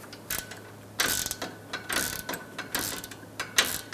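Hand ratchet clicking in several short spells, starting about a second in, as it runs in a small bolt.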